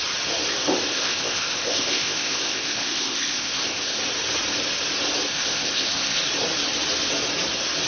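Kitchen sink tap running steadily while dough is washed off the hands, with a light knock about half a second in.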